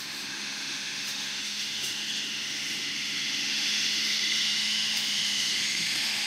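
Ride-on greens mower running steadily, a low engine hum under a high whirring hiss that grows louder about halfway through, then breaks off abruptly near the end.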